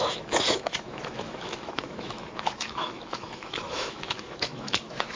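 Chewing and lip-smacking on steamed chicken, a string of irregular wet mouth clicks.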